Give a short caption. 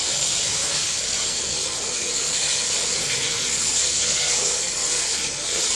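Natural gas jetting and burning from a ruptured gas line: a loud, steady rushing hiss.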